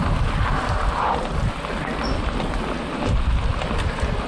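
Mountain bike riding over rough ground: an uneven low rumble with irregular knocks and scattered sharp clicks, and a brief louder rush about a second in.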